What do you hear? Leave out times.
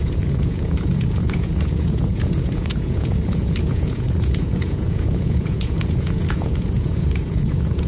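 Crackling wood fire: a steady low rumble of burning logs with irregular sharp pops and crackles.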